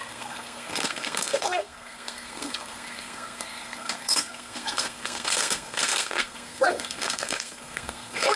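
Scattered short crinkles and knocks as a stand-up plastic-lined pouch of xylitol is handled and a metal spoon scoops from it, with a few quick taps close together about five and a half seconds in.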